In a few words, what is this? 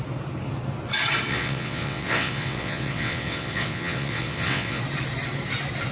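wire brush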